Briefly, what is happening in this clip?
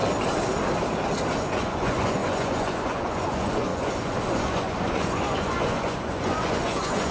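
Narrow-gauge passenger train rolling along at speed, heard from an open coach window: a steady rumble and rush of wheels on rail with irregular clicks as the wheels cross rail joints.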